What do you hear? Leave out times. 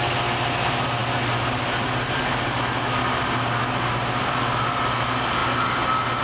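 Metra bilevel commuter train rolling slowly past as it arrives and slows: a steady rumble of wheels on rail over a low drone.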